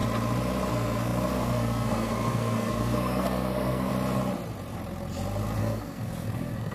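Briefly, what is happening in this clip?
JCB backhoe loader's diesel engine running steadily as the machine drives over loose dirt and pushes soil with its front bucket, its note shifting in places as the load changes.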